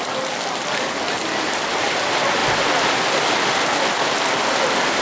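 Steady rain falling on a wet, puddled road.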